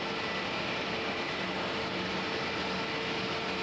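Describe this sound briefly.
Jet airliner engines running steadily: a continuous rushing noise with a few steady whining tones through it.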